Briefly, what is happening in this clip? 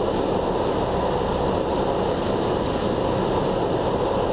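Cessna 172N's four-cylinder Lycoming engine and propeller droning steadily in cruise under a constant rush of wind.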